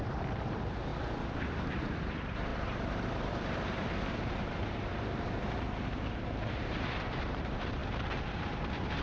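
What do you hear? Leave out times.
Rental go-kart engine running at race pace, its pitch rising and falling as the kart accelerates and slows through the corners, under heavy wind noise on the microphone.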